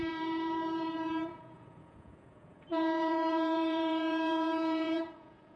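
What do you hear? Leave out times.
Rajdhani Express electric locomotive sounding four long horn blasts as it approaches at about 130 km/h.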